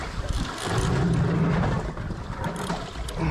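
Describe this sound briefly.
Water slapping against the hull of a small boat at sea, with wind buffeting the microphone and scattered knocks.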